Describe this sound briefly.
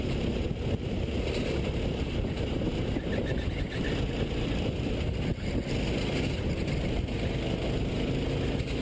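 Racing go-kart engine heard up close from the kart's onboard camera on a lap at speed, its pitch sliding up and down several times as the kart accelerates and slows through the corners, over a steady low rumble.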